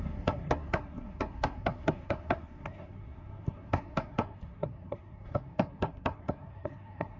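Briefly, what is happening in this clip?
Cleaver chopping raw meat into mince on a wooden cutting board.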